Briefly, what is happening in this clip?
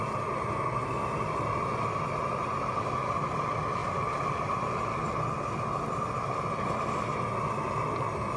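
Propane roofing torch burning steadily: a loud, continuous rushing of the flame.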